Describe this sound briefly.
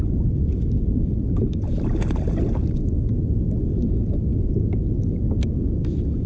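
Wind buffeting the microphone.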